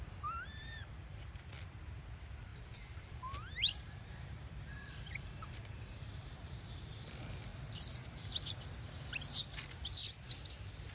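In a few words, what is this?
baby monkey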